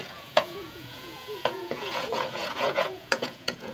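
A steel spoon stirring and scraping sliced onions and ghee around a karahi, with several sharp clanks of the spoon against the pan.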